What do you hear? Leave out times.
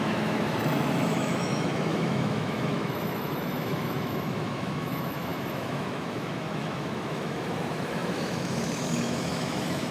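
Dense rush-hour road traffic on a multi-lane city road: a steady wash of engines and tyres.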